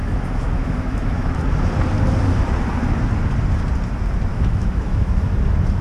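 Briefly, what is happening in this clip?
Wind buffeting a helmet-mounted camera's microphone as a steady low rumble, over the sound of city street traffic.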